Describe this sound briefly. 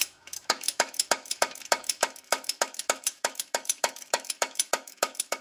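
Socket ratchet clicking in a long, even run as a starter mounting bolt is backed out.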